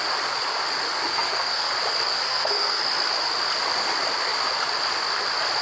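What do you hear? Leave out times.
Steady, unbroken high-pitched insect drone over a faint outdoor hiss.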